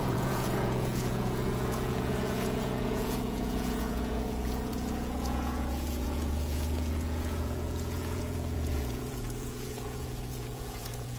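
An engine humming steadily, slowly getting quieter, its upper tones sinking a little in pitch; the lowest part of the hum drops away about eight and a half seconds in.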